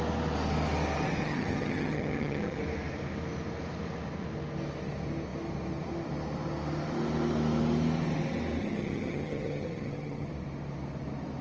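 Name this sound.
truck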